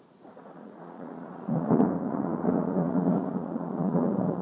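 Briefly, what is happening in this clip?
Rolling thunder.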